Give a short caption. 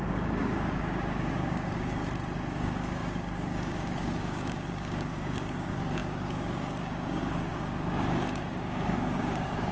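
Grillo Climber 7.13 ride-on mower's engine running steadily while the mower cuts tall, dense grass.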